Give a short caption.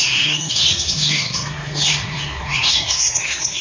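A cage full of zebra finches, many birds chirping over one another in quick, overlapping calls, with the brief rustle of wings as they flutter between perches.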